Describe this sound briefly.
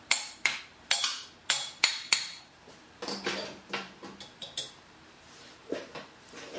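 Light metallic taps and clinks as a Honda CT90's cylinder is coaxed down over the piston and its compressed rings.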